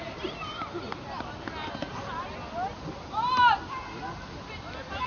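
Shouted calls from youth footballers and touchline onlookers, with one loud call a little past halfway through and fainter calls scattered around it.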